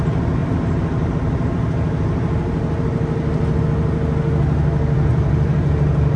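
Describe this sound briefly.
Large diesel truck's engine droning steadily with tyre and road noise, heard from inside the cab while driving on the highway.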